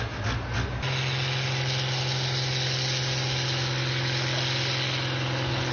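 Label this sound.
tractor engine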